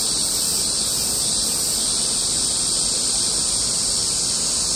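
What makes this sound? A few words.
insects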